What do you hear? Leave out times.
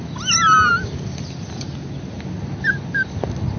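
Young kittens meowing over and over, short high-pitched calls that rise and fall in pitch, coming in quick runs with brief pauses between.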